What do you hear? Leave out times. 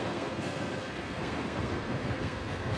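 Freight train hopper cars rolling past close by: a steady noise of steel wheels on rail, with bursts of clicks as the wheel sets cross rail joints.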